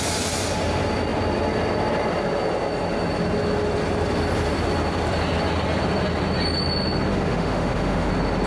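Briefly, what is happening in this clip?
V/Line A-class diesel locomotive A66 and its passenger carriages rolling past slowly as the train draws into the platform, with a steady high-pitched wheel squeal over the rumble.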